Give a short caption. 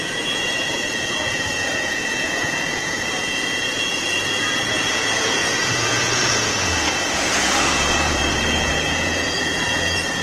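A car drives past close by.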